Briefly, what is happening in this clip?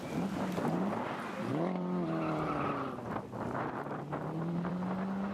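Historic rally car engine revving hard under acceleration.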